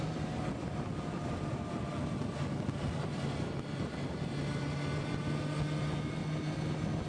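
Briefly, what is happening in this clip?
Motorcycle engine running at speed with wind rushing over the microphone, the engine note shifting up and down in steps several times.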